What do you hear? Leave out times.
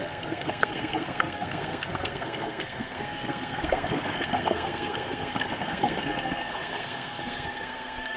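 Underwater bubbling and crackling, as heard through a dive camera's housing.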